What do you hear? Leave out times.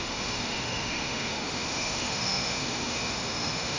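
Outdoor nature ambience.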